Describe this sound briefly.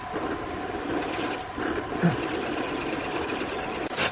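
Drill press motor running with a steady hum while a Forstner bit bores into a wooden block, shavings scraping off.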